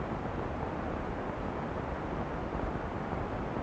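Steady noise with no distinct events: the hiss and low rumble of an old film soundtrack.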